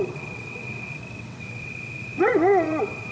SBG, Camí de Rocanegre - Noche
Paisaje nocturno donde los insectos son los protagonistas con sus incesantes altas frecuencias. Tráfico ocasional desde la cercana carretera de Vic, aullidos de algunos perros solitarios y las siempre puntuales campanadas del reloj.
St Bartomeu del Grau, Spain, 11 August 2011